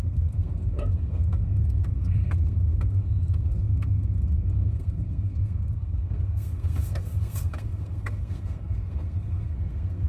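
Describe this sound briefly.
Hyundai i10 Sportz heard from inside the cabin during a running test of its newly fitted CNG kit: a steady low engine and road rumble, with a few short clicks or rattles along the way.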